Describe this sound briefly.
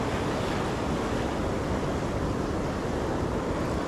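Ocean surf breaking and washing up a sandy beach in a steady rush, with wind buffeting the microphone.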